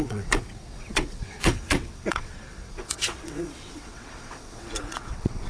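A string of sharp clicks and knocks, the two loudest about one and a half seconds in, from hands working the release catch of a tour bus's front access panel.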